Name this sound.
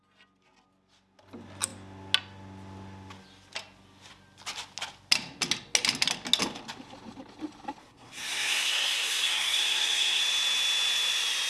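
chain mortiser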